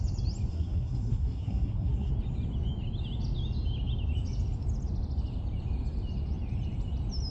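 Outdoor ambience: faint bird chirps and twitters over a low, steady background rumble.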